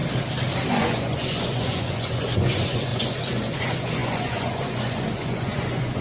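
Water spraying from a hand-held hose sprayer onto a Siberian husky's coat, wetting the body, a steady hiss. Two short knocks come about half a second in and about two and a half seconds in.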